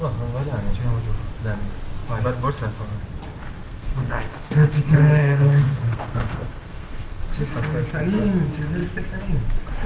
via San Vito, Trieste, Italy - small window with riped safety net
whispering voices ... wondering why there is someone standing still, close to small window, with hand, silently projected inside ... discussing dilemma on what kind of sounds are almost inaudible